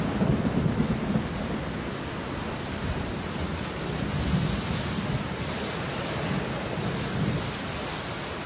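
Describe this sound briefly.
Steady rain hissing, with low rolling thunder.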